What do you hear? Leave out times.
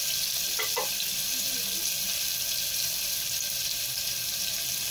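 Chopped onions sizzling in hot oil in a pressure cooker.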